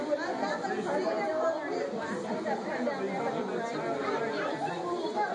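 Crowd chatter: many voices talking at once in a large hall, a steady babble with no single clear speaker.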